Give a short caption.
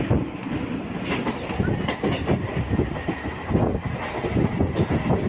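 Running noise heard from inside a moving MEMU commuter train: a steady rumble with wheels clattering over the rails throughout.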